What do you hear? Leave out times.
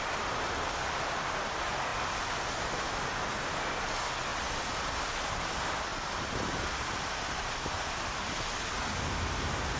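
Hurricane-force wind driving heavy rain.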